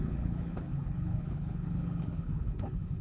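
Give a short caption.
A motor vehicle engine running steadily, with a few sharp clicks over it.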